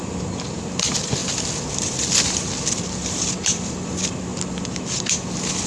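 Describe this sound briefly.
Branches of a serut (sandpaper tree) being pruned back by hand.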